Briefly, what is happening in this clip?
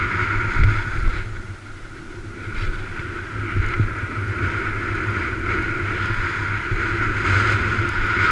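Wind buffeting the microphone while skiing down a groomed run, with skis hissing and scraping over packed snow. A few sharp knocks come early in the descent.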